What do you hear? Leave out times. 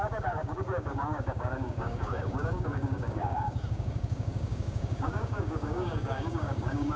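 Motorcycle engine running steadily, with a man's nearly continuous, excited commentary over it that sounds thin, as through a loudspeaker.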